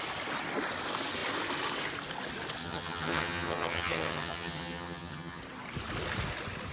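Small waves lapping and washing over a pebbly shoreline: a steady, swelling rush of water, with a low rumble for a second or so past the middle.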